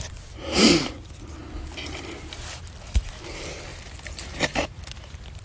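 Hands rustling dry leaves and scraping dirt at a trap set while bait goes into the hole. About half a second in there is a short vocal sound falling in pitch, and near the end a couple of sharp clicks.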